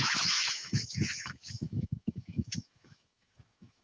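Rustling and a run of irregular soft knocks as the pilot shifts about in the microlight trike's seat, with the engine not running. Quiet for the last second.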